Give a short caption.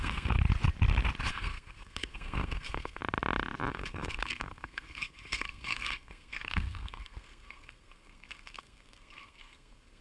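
Snowshoe footsteps crunching on packed snow, step after step.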